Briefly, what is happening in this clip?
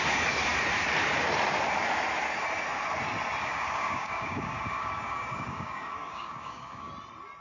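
Long-distance passenger train passing a station platform: two long horn blasts whose pitch drops as it draws level.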